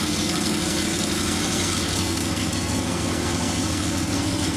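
Aprilia V4 1100 Factory motorcycle's V4 engine idling steadily and loud. It breathes through the stock exhaust with its rear section removed and a cheap universal exhaust tip clamped on.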